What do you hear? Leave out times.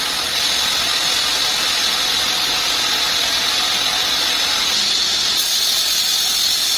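Homemade bandsaw sawmill running steadily: a continuous machine noise with a steady high hiss.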